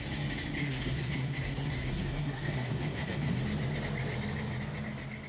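Car engine running steadily with a fast, even firing beat, fading out near the end.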